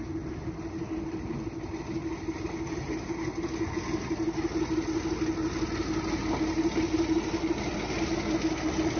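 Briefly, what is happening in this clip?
Motor Rail Simplex 60S 60 hp narrow-gauge diesel locomotive running at a steady note, growing steadily louder as it approaches and draws alongside.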